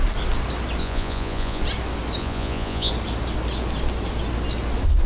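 Outdoor birdsong ambience: small birds giving scattered short, high chirps and calls, over a low rumble that is stronger at the start and again near the end.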